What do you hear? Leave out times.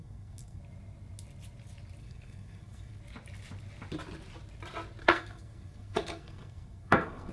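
Objects knocked down on a wooden cutting board.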